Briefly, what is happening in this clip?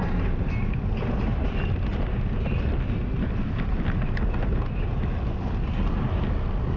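Wind rushing over a GoPro's microphone while a cyclocross bike is ridden hard.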